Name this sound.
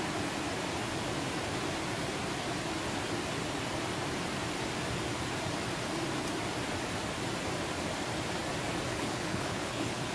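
stream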